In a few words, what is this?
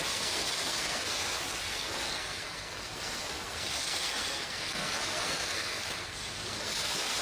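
waves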